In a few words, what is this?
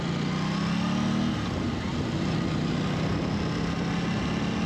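motorcycle engine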